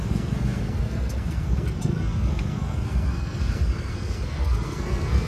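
Busy street ambience: background crowd chatter and passing cars and motorbikes over a heavy, steady low rumble.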